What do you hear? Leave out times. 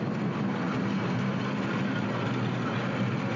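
A small toy train runs on its narrow track through a short concrete tunnel.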